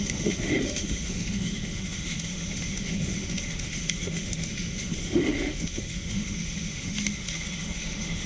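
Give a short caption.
Muffled, steady rumbling underwater noise of water moving past a camera housing as a diver swims, with a few short knocks.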